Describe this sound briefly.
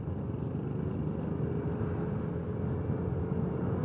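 Riding a motorcycle: steady wind rush on the microphone over the motorcycle's running engine, growing slightly louder as it goes.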